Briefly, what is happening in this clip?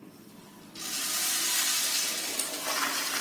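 Eljer toilet flushing on a flushometer valve.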